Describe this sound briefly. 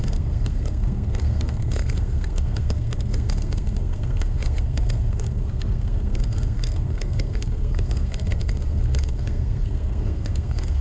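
Wind buffeting on a handlebar-mounted camera's microphone while riding a bicycle, a loud steady low rumble with frequent small clicks and rattles.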